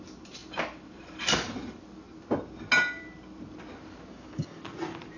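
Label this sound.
dishes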